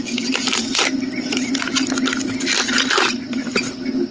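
Plastic packaging bag being torn and worked open by hand: irregular crinkling with sharp snaps, the loudest about a second in and again a little after three seconds.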